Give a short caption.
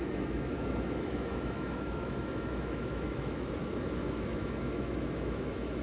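Mr. Heater Contractor Series 125,000 BTU/hr forced-air torpedo heater switched on: a couple of clicks.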